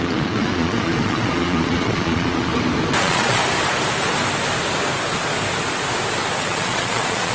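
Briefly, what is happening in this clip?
Muddy floodwater rushing down a hillside in a torrent during torrential rain, a flash flood from the record downpour.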